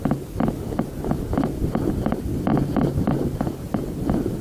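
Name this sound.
footsteps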